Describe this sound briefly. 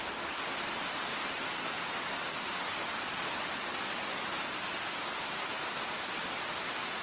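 Crabtree Falls waterfall: a steady, even rush of water cascading down the rock face into the plunge pool.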